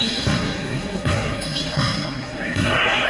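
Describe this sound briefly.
Basketball game noise in a gymnasium. A ball is bouncing, sneakers give several short, high squeaks on the hardwood floor, and players' and spectators' voices echo through the hall.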